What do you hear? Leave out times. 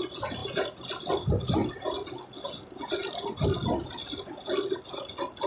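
Large corrugated cardboard sheets being flipped, slid and dropped onto a stack.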